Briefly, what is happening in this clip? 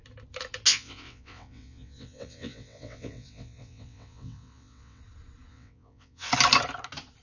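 Water poured from a plastic bottle into a glass tumbler of cherry drink mix, and ice added.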